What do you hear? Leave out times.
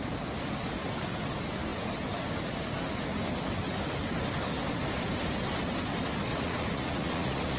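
Muddy floodwater pouring over a low dam in a flash-flooded river and churning in the rapids below.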